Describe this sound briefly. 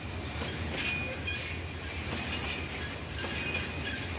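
Freight train of oil tank wagons rolling past close by: a steady rumble of wheels on rail, clacks as the wheels cross rail joints, and an on-and-off high-pitched wheel squeal.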